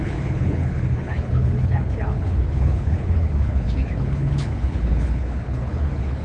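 City street ambience: a steady low rumble of road traffic, with passersby talking faintly. A single sharp click about four and a half seconds in.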